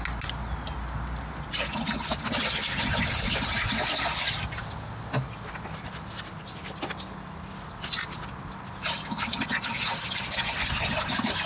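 Orange drink poured from large plastic bottles into a pot partly filled with water, splashing in two pours of about three seconds each. There are a few sharp clicks near the start.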